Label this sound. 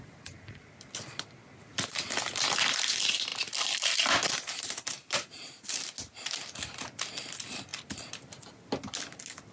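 plastic bag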